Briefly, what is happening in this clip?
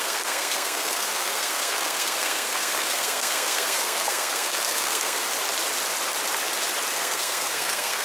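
Recorded rain ambience: steady rain falling, with scattered light ticks of single drops.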